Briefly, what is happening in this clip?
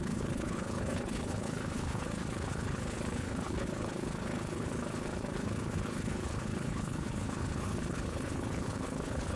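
Helicopter engine and rotor noise.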